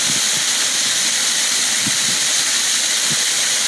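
Fountain water splashing steadily into its basin, an even rushing hiss.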